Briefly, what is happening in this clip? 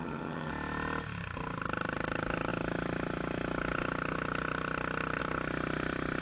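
Honda XRE 300's single-cylinder engine running steadily under way on a dirt road.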